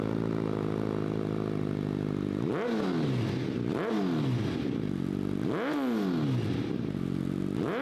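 Suzuki Hayabusa's 1340 cc inline-four, breathing through an aftermarket Akrapovic exhaust, idles steadily for about three seconds. Then it is blipped four times, each rev rising sharply and dropping straight back to idle.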